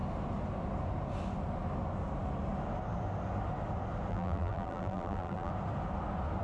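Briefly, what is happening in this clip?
A 2010 Kinki Sharyo light rail vehicle running along the track.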